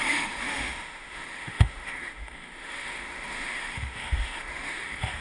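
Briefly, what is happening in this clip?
Quad bike engine revving up and down over and over as the throttle is worked on a rough dirt track, over a steady rush of wind and rattle.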